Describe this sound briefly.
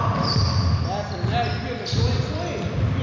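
A basketball bouncing and being dribbled on a hardwood gym floor, with irregular knocks that echo in the large hall. Short high squeaks, like shoe soles on the court, come in among them.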